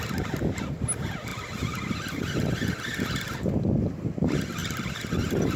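Spinning fishing reel being cranked in a fight with a hooked chinook salmon, under a low, uneven rumble of handling and wind noise on the microphone.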